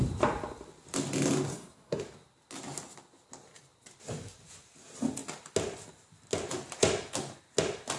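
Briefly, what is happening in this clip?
Stiff 1.5-inch plastic hose being pushed and twisted by hand onto a plastic tee fitting, soaped to help it slide: irregular clicks, knocks and rubbing of plastic on plastic.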